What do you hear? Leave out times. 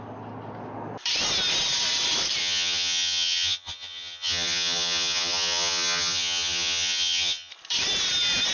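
Abrasive chop saw cutting steel bar stock into short pieces, with the wheel grinding loudly through the metal and throwing sparks.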